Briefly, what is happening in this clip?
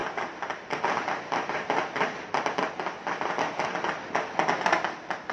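Fireworks and firecrackers going off all over a city: a dense, unbroken stream of bangs and crackles.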